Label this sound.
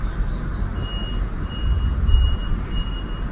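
bird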